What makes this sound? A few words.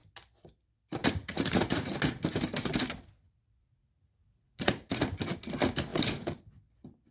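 dog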